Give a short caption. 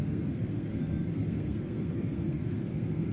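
Steady low rumble of a Boeing 777's jet engines and air noise, heard from inside the passenger cabin, with no rise or fall in level.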